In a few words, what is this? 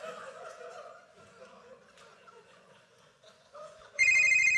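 audience laughter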